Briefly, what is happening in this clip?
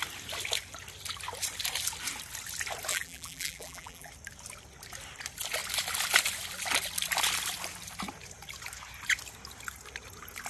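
Dogs splashing as they wade through a shallow, rocky creek, over the trickle of running water.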